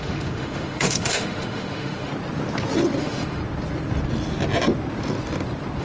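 Metal clicks and knocks from a sailboat's mast-mounted halyard winch and its winch handle as the jib halyard is slackened: a quick cluster of three about half a second in, then two single clicks later. A steady low hum runs underneath.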